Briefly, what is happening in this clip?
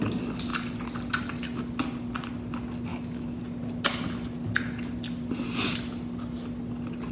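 Crab being eaten by hand: mud crab shell cracked and picked apart and the meat chewed, heard as scattered short crunches and clicks at irregular intervals. A faint steady hum runs underneath.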